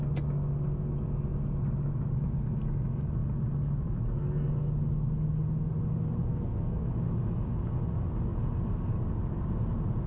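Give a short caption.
Turbocharged four-cylinder engine and loud catless exhaust of a modified MK7 Volkswagen GTI running under way at a steady pace. It drones at a fairly even pitch that steps up or down a few times, over steady road noise.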